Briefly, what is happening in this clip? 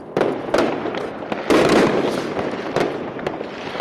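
Fireworks going off: a string of sharp bangs and crackling.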